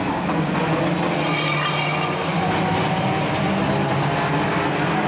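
A pack of junior banger race cars racing together, many engines running at once in a steady, continuous drone.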